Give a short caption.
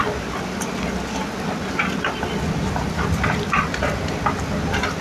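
Rain water dripping, a scatter of irregular small ticks.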